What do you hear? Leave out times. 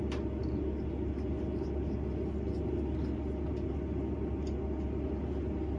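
Steady low background rumble at an even level.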